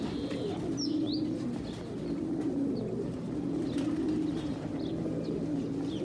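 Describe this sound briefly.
Pigeons cooing continuously, with now and then a short high chirp.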